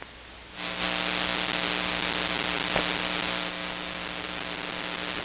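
Electromagnetic interference picked up by an Amazon Basics XLR microphone cable laid over a wireless charger and wall-wart power adapters, heard with the recording boosted by 48 dB. A faint noise floor gives way, about half a second in, to loud hissing static with a steady low hum, which eases a little past the middle and cuts off just before the end. The pickup shows the cable's poor shielding.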